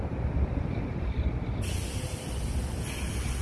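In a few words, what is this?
air brake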